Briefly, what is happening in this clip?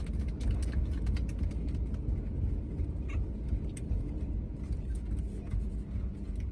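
Cabin noise of an Airbus A321neo rolling on the ground after landing.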